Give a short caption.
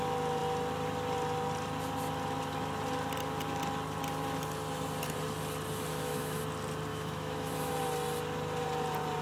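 Kubota RTV 1140 CPX utility vehicle on Soucy rubber tracks driving through deep snow, its three-cylinder diesel running steadily with a constant whine over the engine's rumble.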